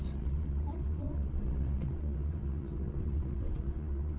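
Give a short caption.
Steady low rumble of a moving aerial tramway cabin on its descent.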